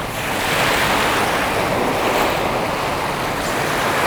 三芝區後厝里, New Taipei City, Taiwan - Small beach
Sound of the waves, Small beach
Zoom H2n MS+H6 XY
15 April 2016